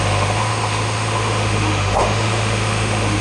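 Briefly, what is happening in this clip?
JCB 3DX backhoe loader's diesel engine running steadily while its front loader bucket works a pile of sand and gravel.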